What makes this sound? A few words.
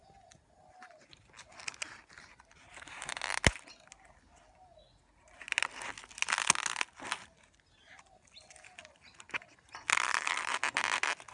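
plastic wrap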